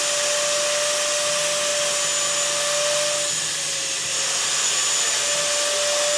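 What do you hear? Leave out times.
Wet-vacuum motor of a steam cleaner-extractor running steadily with a high whine, and air hissing through the carpet nozzle as the wand is worked over the mat.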